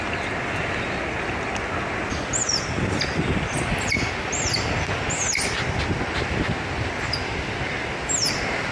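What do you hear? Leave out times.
Smooth-coated otters chirping: short, high-pitched calls that fall quickly in pitch.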